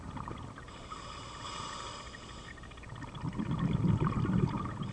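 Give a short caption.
A scuba diver breathing through a regulator underwater.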